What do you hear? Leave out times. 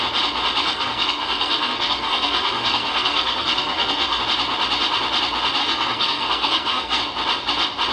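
Model steam locomotive's sound system chuffing as it runs on rollers.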